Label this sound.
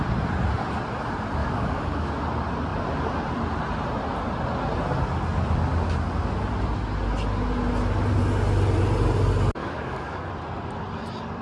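traffic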